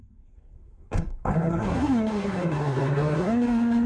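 The brushless motors and propellers of a 6-inch FPV racing quad (HeliNation Apex 1 motors), heard from its onboard camera: a faint idle hum, a single knock about a second in, then a loud buzzing whine from take-off whose pitch drops and climbs again as the throttle changes.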